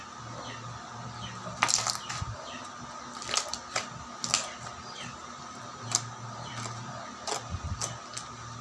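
Clear glittery slime being squeezed and kneaded by hand, giving sharp, short clicking pops, about eight of them, the loudest about one and a half seconds in. A steady low hum runs underneath.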